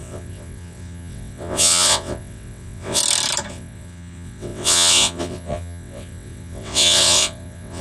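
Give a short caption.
Socket ratchet working the transmission bolts, clicking in short repeated strokes.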